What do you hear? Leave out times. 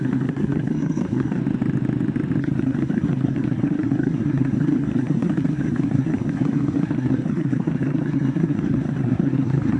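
Jet airliner noise at close range: a steady, loud low roar that takes on a sweeping, phasing quality as the aircraft moves past.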